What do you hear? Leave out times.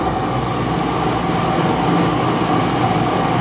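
Düwag ex-Hannover light-rail tram running along street track at about 30 km/h, heard from the driver's cab: steady rolling noise with a steady whine.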